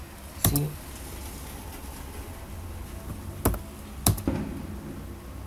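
Computer keyboard keystrokes: a few sharp clicks, two of them about half a second apart, over a steady low background rumble.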